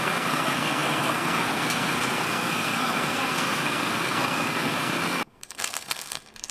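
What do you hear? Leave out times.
Busy street-food stall ambience: a loud, steady din with people's voices chattering in the background.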